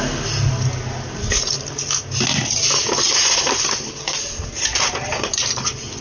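A paper instruction sheet rustling and crinkling as it is unfolded, held up and laid flat. Light clicks and scrapes of a small plastic spinning top and a box cutter being handled come before it.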